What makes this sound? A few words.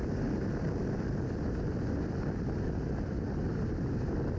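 wind noise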